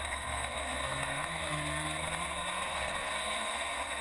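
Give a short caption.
Race car engine heard from inside the cabin, revving up and dropping back again and again as the car is driven hard on a dirt track, over a steady rush of road noise.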